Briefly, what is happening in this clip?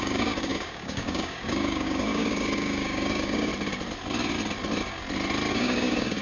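Vintage dirt bike's engine revving hard under race load.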